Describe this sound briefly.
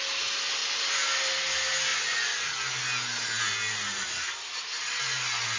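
Handheld angle grinder cutting into a steel lawnmower wheel, a steady loud grinding with a high whine.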